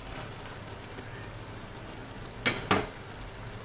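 Diced ivy gourd frying in oil in an aluminium pot over a low flame, a steady sizzle as it is stirred with a metal spoon. Near the end the spoon knocks sharply against the pot twice in quick succession.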